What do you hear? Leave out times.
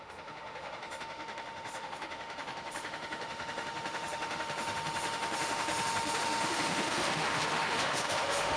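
Class 19D steam locomotive working hard with a heavy train.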